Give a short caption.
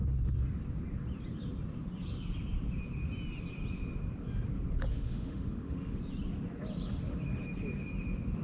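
Open-air ambience on a lake: a low steady rumble of wind and water.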